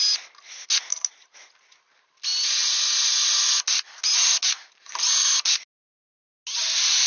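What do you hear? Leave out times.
Cordless drill running in short bursts as a small bit drills holes through a white plastic strip into wood.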